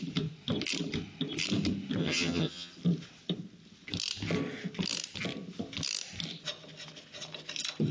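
Hand socket ratchet wrench clicking in repeated quick runs of strokes, undoing the bolts on a car's gear-shift linkage.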